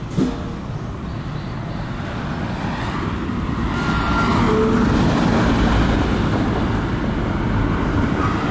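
Road traffic running steadily, growing louder about four seconds in as vehicles pass.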